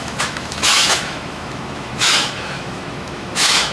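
A man breathing hard and forcefully through heavy dumbbell shoulder presses: three sharp breaths, about a second and a half apart, in rhythm with the reps.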